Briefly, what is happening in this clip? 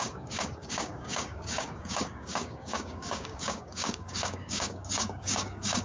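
Carrots being grated on a metal box grater.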